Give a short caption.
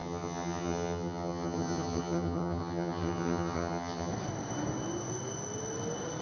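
Siemens Combino Plus low-floor trams running close by on street track: a steady rumble of steel wheels on rail.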